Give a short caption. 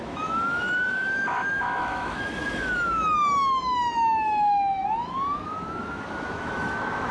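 UK police car siren on a BMW 3 Series estate patrol car, switching tones.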